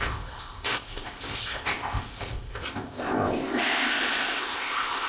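A few light footsteps, then a toilet flushing about three and a half seconds in: a sudden, steady rush of water.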